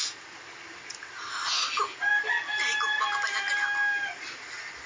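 A rooster crowing once, a long call of about two seconds that starts about two seconds in. Brief hissy noises come before it.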